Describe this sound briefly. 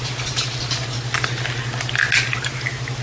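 Dry yellow cake mix poured from its paper bag into a bowl with a rustle.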